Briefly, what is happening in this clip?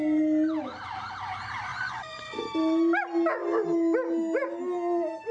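Siberian husky howling in long, steady held notes with a few short breaks.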